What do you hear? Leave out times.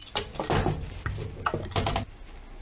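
A screwdriver clinking and knocking against the lower-unit gearcase of a 1973 Evinrude 18 hp outboard as the drain and vent plugs are worked out.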